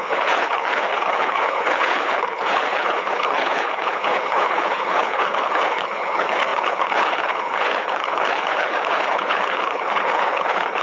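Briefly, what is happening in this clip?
Road bike rolling along asphalt: a steady rush of tyre and wind noise.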